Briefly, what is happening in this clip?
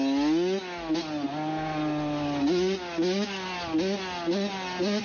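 Dirt bike engine being revved over and over.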